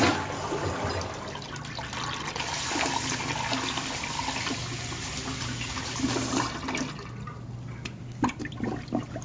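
Toilet flushing with a rush of water at the start. About two seconds in, a sink tap runs steadily for around four seconds and is then shut off, followed by a few small clicks.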